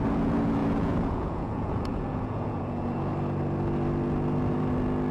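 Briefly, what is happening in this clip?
Keeway Benda V-Cruise (BD300) V-twin motorcycle engine and exhaust running hard.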